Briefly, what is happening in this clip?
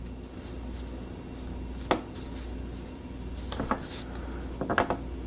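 Handling noise.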